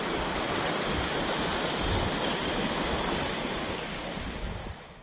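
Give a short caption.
Shallow stream trickling over rocks: a steady rush of running water.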